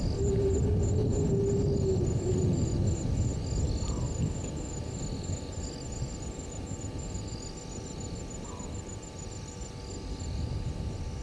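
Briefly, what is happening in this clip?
Night insects calling.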